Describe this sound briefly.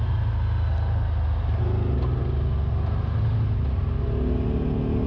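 Side-by-side UTV's engine running under way, heard from the driver's seat, with a steady low hum.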